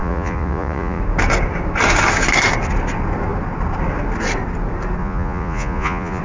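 Petit-beurre biscuits being handled and laid down by hand: light clicks and a brief crinkly rustle about two seconds in, over a faint low hum.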